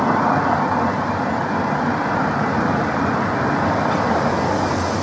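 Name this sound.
level crossing alarm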